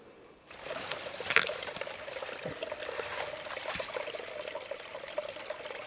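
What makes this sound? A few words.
water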